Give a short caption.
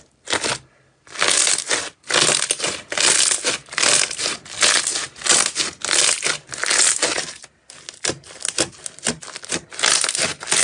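Hands squeezing and kneading crunchy bead-filled slime, a dense crinkling crackle.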